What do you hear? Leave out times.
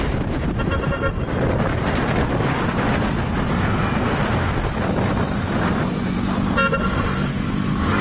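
Yamaha R15 sport bike's single-cylinder engine running at cruising speed in traffic, with steady road and wind noise. A vehicle horn beeps in quick short bursts several times.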